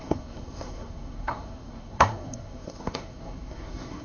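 A handful of light clicks and taps from soldering work at an open FPV video receiver's metal case and circuit board, the loudest a little past two seconds in.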